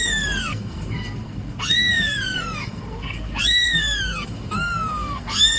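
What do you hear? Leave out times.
Very young kittens mewing.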